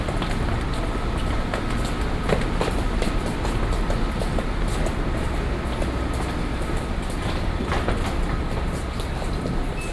Liujia Station, 新竹縣竹北市 - Walk at the station
Walk at the station, From the station platform, To the hall, To export direction
Hsinchu County, Taiwan, 17 January